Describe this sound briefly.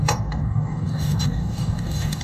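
A 17 mm socket on an extension being fitted onto a motorcycle's oil filter, metal clinking and tapping against the filter and nearby engine parts.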